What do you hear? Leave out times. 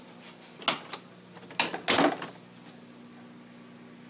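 A handful of sharp knocks and clacks from hard objects.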